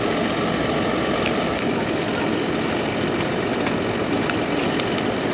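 Steady drone of a fire truck's engine running to drive the pump, with a few faint scattered clicks over it.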